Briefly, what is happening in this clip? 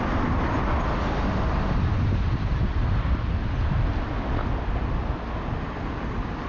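Road traffic.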